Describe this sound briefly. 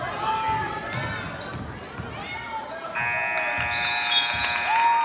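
Basketball game on a hardwood gym floor: the ball bouncing, sneakers squeaking and indistinct shouts from players and spectators.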